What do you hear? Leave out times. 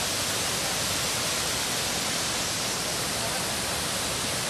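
Waterfall's falling water rushing steadily, an even hissing wash of noise with little bass.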